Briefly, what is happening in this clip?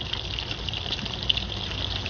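Chicken pieces deep-frying in hot oil: a steady sizzle with fine crackling.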